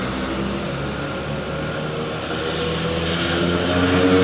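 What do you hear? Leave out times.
Vintage Sydney 'Red Rattler' electric suburban train passing close by and accelerating, its traction motors giving a rising whine that grows louder as the last cars go past.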